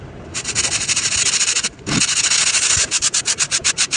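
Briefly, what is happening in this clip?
A stiff stick broom sweeping a concrete floor.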